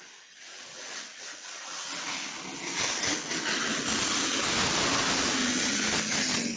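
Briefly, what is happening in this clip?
A car speeding along the street.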